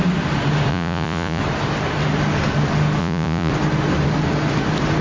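A 1990 Flxible Metro B transit bus's Detroit Diesel 6V92TAC two-stroke V6 diesel engine running steadily under way, heard from on board, with constant road and tyre noise. The engine note dips slightly about half a second in, then holds steady.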